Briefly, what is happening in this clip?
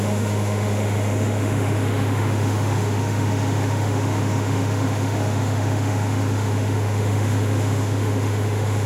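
Lincoln SA-200 engine-driven welder running steadily at a constant speed with its freshly rebuilt carburettor, giving an even drone with no surges or stumbles.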